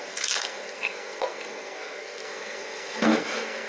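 Kitchenware being handled: a few light clinks and a short scrape as a bowl is lifted away from the pan, then a louder clunk about three seconds in as something is set down.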